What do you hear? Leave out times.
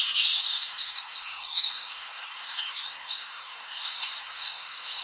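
Songbirds singing in a nature-sound recording.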